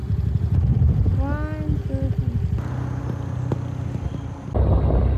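Small motor scooter engine running at idle, with a short pitched call that rises and falls about one and a half seconds in. Near the end, wind buffets the microphone loudly while riding.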